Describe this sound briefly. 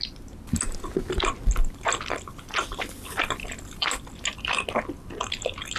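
Close-miked chewing and biting of Trolli spider-shaped gummy candies: a run of short, wet smacking and squelching mouth sounds.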